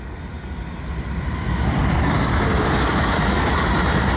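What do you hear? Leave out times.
Blue South Western Railway Siemens Desiro electric multiple unit passing at speed.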